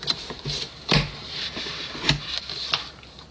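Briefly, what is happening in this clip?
Page of a spiral-bound planner being turned and the planner shifted on a wooden table.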